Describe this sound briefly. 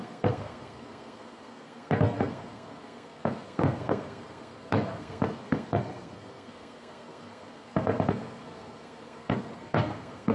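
Aerial fireworks bursting in an irregular string of sharp bangs, often several in quick succession, each trailing off in an echo.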